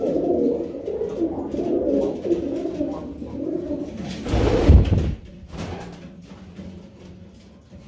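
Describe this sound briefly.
Several domestic pigeons cooing, low warbling coos overlapping almost without a break, in a small room. A few short, louder swishing sounds cut in along the way.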